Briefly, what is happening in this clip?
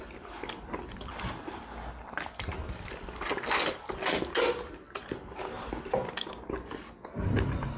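Close-miked eating by hand: chewing with wet mouth sounds and rice being mixed with fingers.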